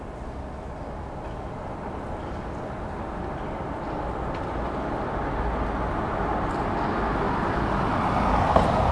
Šiaulių g., Kaunas, Lithuania - Near unfinished construction site
Recording near an unfinished building. Water dripping and general ambience of the construction site is heard together with distant traffic and cars passing by. Recorded with ZOOM H5.